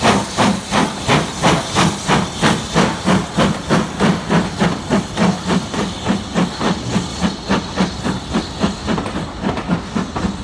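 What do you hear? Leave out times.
Steam locomotive pulling away from a standing start.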